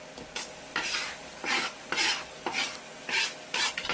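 Raw squid tentacles squelching and slapping as they are pulled apart and gathered by hand on a wet wooden cutting board. A sharp tap about a second in, then a string of short wet bursts.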